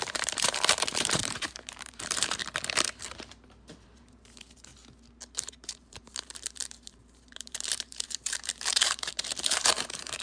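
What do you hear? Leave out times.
Cellophane wrapper of a trading-card pack crinkling and tearing as the pack is opened by hand, in two long stretches of rustling.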